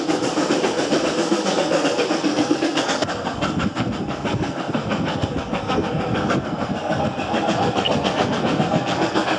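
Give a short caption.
GWR steam railmotor No. 93, a passenger carriage with its own small steam engine, running along the line: a steady rumble and clatter of wheels on rail, with steam hissing. The sound changes abruptly a few times, between riding inside the carriage and hearing it pass from the lineside.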